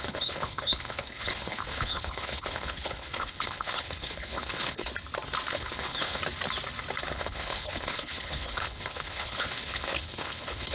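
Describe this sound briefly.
A basin full of ducklings peeping continually, with many small taps and scrabbles of their feet and bills on the metal basin.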